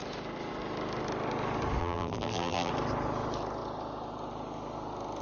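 Generac IQ3500 inverter generator's 212cc OHV engine running steadily just after its first start, its dial just moved from choke to run. A few light clicks come about two to two and a half seconds in.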